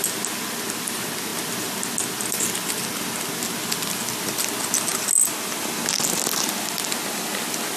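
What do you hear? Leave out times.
Sun conure pecking and nibbling at a Mac keyboard's keys: scattered sharp clicks and taps.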